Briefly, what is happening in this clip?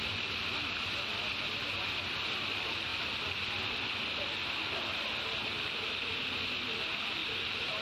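Steady, unbroken hissing rush from the ride's large flame effect and water jets, with a low rumble of ride machinery underneath.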